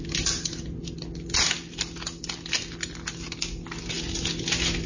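Clear plastic shrink wrap being peeled and torn off a Flarp noise putty tub by hand, crinkling in quick irregular crackles. The loudest crackle comes about one and a half seconds in.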